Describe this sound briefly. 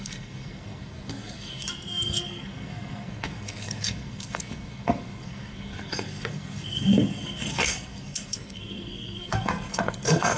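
Spoon and metal bowl clinking and scraping against a pressure cooker pot as wet chunks of marinated mutton are transferred into it.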